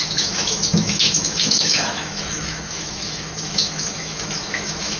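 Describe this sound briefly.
Water from a handheld shower sprayer running over a cat's fur in a bathtub, a steady hiss with irregular spattering and splashing.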